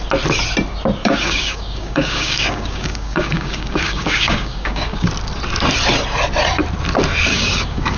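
Kitchen knife slicing lamb liver on a wooden cutting board, the blade knocking against the wood in irregular taps, about one or two a second.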